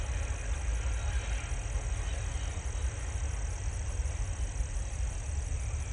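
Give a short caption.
Double-stack container freight train rolling past at a distance, a steady low rumble.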